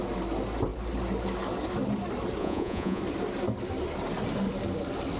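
Spring water running steadily from a row of metal fountain spouts, pouring into a plastic bottle being filled and splashing onto the tiled basin.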